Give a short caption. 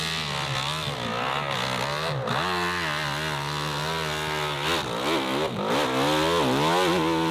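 Dirt bike engine revving hard on a steep hill climb, its pitch rising and falling repeatedly with the throttle.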